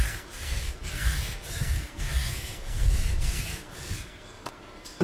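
A lint roller rubbed back and forth over the table surface in about eight quick strokes, roughly two a second. The rubbing stops about four seconds in, and a short sharp sound follows a second later.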